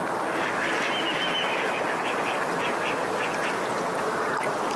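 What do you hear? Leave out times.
Ducks quacking over a steady background hiss.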